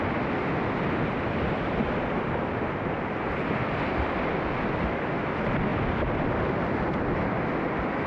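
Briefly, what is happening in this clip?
Whitewater rapids rushing around an open canoe, with wind buffeting the microphone.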